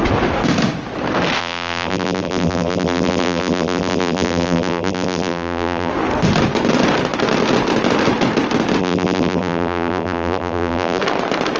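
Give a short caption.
New Year's fireworks display.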